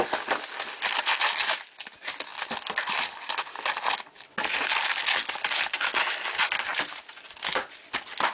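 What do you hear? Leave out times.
Foil trading-card packs crinkling and rustling as a cardboard hobby box is opened and the packs are pulled out and stacked on a table, with scattered taps and scrapes.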